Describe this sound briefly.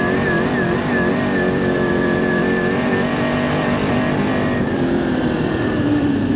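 Crate Late Model dirt race car's V8 engine at race pace, heard from inside the cockpit.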